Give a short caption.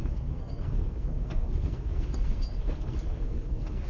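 Steady low rumble inside a Toyota Tacoma pickup's cab as the truck slides and rolls down a snow-covered hill, with a few faint ticks and creaks.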